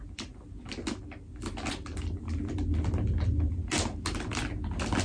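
Clear plastic packaging bag crinkling and rustling in irregular small crackles as hands work at it to get it open, a little louder in the second half with one sharper snap near the end.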